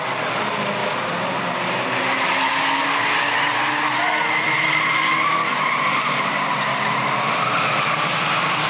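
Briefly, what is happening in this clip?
A pack of front-wheel-drive compact race cars running at high revs on a paved oval, the engine note swelling and fading as they pass.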